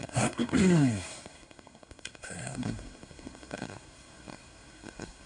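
A man's wordless vocal sound falling in pitch about half a second in, like a drawn-out sigh, then a short low hum near the middle. Faint taps follow as he types on a phone touchscreen.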